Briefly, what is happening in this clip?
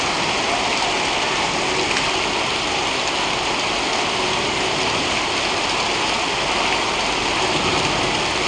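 Steady rushing of floodwater running down a flooded city street.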